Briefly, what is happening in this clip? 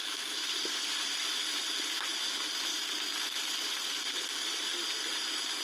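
Steady, even hiss of background noise.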